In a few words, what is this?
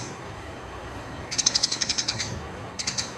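sparrow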